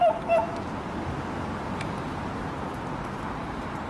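A small dog yipping three times in quick succession within the first second, then only steady background noise.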